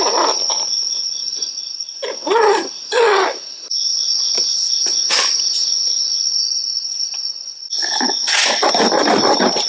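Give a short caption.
Small hand saw cutting through a plastic mud flap in two long spells of rapid back-and-forth strokes, with a pause between them; a few short scratches of a pen marking the cut line come first. A steady high insect trill sounds throughout.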